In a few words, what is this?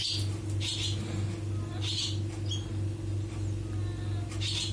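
swallow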